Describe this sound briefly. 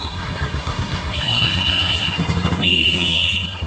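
Royal Enfield Classic 350's single-cylinder engine thumping steadily through an aftermarket GT megaphone silencer as the bike rides slowly down the lane.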